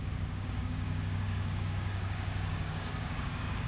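A 2017 Ford F-250 pickup's engine idling steadily, a low even hum, with an even hiss of outdoor noise over it.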